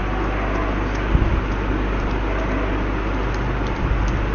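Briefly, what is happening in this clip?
Steady electrical hum and fan-like background noise on a computer microphone.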